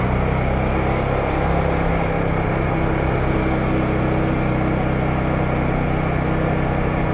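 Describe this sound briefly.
Honda scooter engine running steadily at a constant low speed while riding, a continuous even hum.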